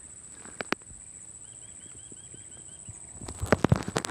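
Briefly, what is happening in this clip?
A bird gives a short run of about eight quick repeated chirps over a steady high-pitched hum.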